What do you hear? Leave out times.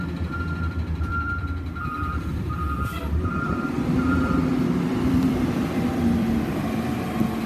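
Peterbilt garbage truck with an Amrep side loader, running on natural gas.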